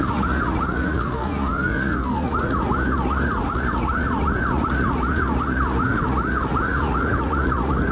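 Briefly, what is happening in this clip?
Police siren on a fast yelp.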